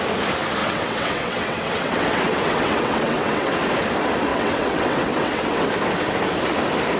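Boxcars of a CSX freight train rolling past on steel wheels, a steady, unbroken rolling noise of wheels on rail.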